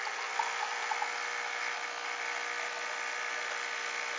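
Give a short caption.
A Breville Bambino espresso machine's pump running as it pulls an espresso shot.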